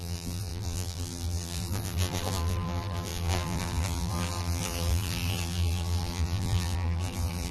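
Aerosol spray can of gloss clear coat hissing as it is sprayed, over a steady low rumble.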